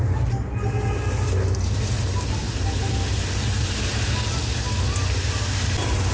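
Hot ghee sizzling in an iron kadhai as raw gujiyas are deep-fried. The hiss rises about one and a half seconds in, when fresh gujiyas go into the ghee, over a low steady hum.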